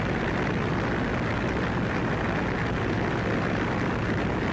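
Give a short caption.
MWfly B25L 150 hp aircraft engine and propeller of a BushCaddy R80 running loud and steady in flight, heard from a camera mounted outside the fuselage, with a rush of airflow over the microphone.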